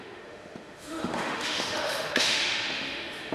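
Wooden fighting canes knocking a few times during a canne de combat exchange, with a swell of hissy noise from about a second in that fades away near the end.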